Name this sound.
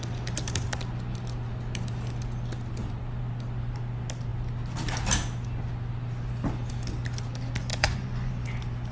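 tapping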